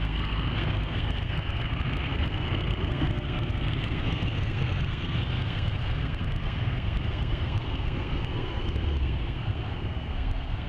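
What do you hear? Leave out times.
The twin Williams FJ44-3A turbofan engines of a Cessna Citation CJ2+ business jet at takeoff power, heard from behind as it rolls, lifts off and climbs away. A deep rumble sits under a steady high whine.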